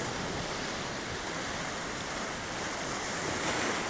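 Waves breaking and washing against jetty rocks: a steady rush of surf.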